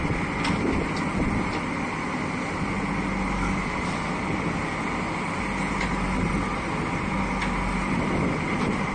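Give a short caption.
JCB 3DX backhoe loader's Kirloskar diesel engine running steadily under load while the backhoe digs.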